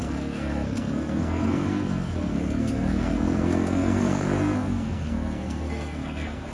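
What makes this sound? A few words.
vehicle engine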